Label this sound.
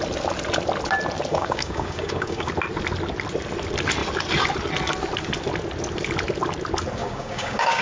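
boiling stew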